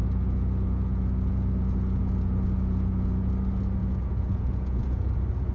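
Subaru EJ257 turbocharged flat-four and road noise heard from inside the car's cabin while driving at a steady speed. The steady engine drone breaks up into a rougher, less even sound about four seconds in.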